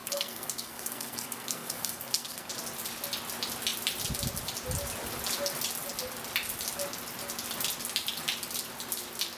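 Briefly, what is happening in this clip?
Steady rain falling on a swimming pool and wet patio tiles, with many sharp drips. Short, soft wind chime notes sound irregularly throughout, over a steady low hum.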